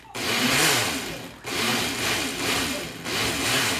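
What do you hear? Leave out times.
Countertop blender motor running on a thick mixture of soaked rice, almonds and sugar water, going in four surges with short dips between.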